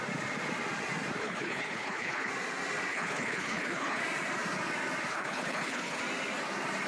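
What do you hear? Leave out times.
Steady machine-like rushing noise.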